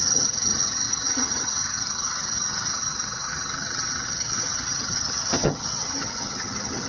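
A small motor's steady whirr with a high whine switches on just after the start and runs on, with a short thump about five and a half seconds in.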